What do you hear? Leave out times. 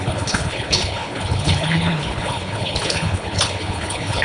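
Bare hands squishing and kneading pork ribs in a wet, sticky marinade batter of egg, flour and water in a stainless steel bowl: faint, irregular wet squelches and small clicks.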